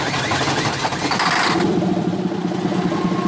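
An engine starting with a loud, noisy burst, then settling into a steady running note about halfway through.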